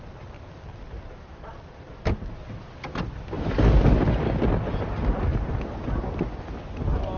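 Steady rain, then two sharp clicks about two seconds in, followed by a long rolling rumble of thunder over the rain, the loudest sound here.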